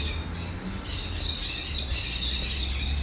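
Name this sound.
bird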